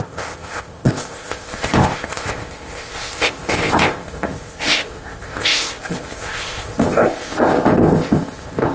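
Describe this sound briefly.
A cardboard box and the carrying case inside it being handled. There are scattered light knocks, scrapes and rubs as the lid comes off and the case is lifted out of the box.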